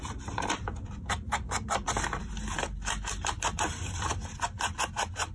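Foam ink blending tool dabbed quickly against the edges of a paper envelope: a run of short, sharp taps with paper rustling, a few at first, then several a second from about a second in.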